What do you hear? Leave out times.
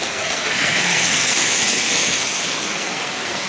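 Running water of a small stream beside a footpath.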